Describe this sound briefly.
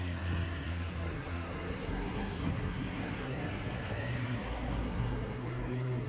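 City street traffic: motor vehicles running close by, a steady low engine hum over road noise, the hum shifting in pitch a few times.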